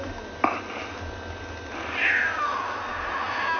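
Lion cub giving one faint, high distress call that falls in pitch, starting about two seconds in: a call of desperation to its mother. A single sharp click comes shortly after the start.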